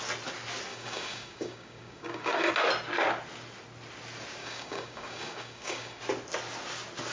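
Metal tools and parts clinking and clattering as a hand rummages in a metal tool tray, in scattered knocks with a louder run of clatters about two and a half seconds in.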